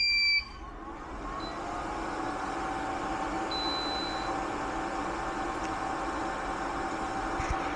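TOPBULL 2000 W pure sine wave inverter powering up: a single high beep lasting under a second, then its two cooling fans spinning up over a couple of seconds and running steadily at full speed.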